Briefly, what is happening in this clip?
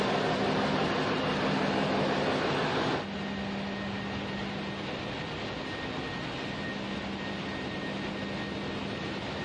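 Loud, steady din of ship's engine-room machinery running, with several steady humming tones under a dense rush of noise.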